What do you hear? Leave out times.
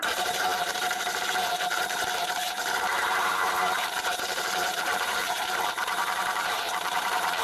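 Electric hand mixer running steadily, its beaters whipping chilled cream in a plastic bowl to double its volume.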